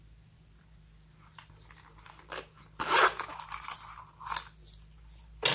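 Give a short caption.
Handling noises from a silicone pouch and a small plastic bottle of glitter. Several short bursts of crackling and rustling.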